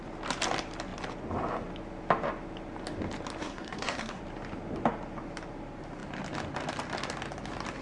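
Clear plastic bag crinkling and rustling in small hands as it is handled and opened, with scattered light clicks. A sharp knock right at the start is the loudest sound.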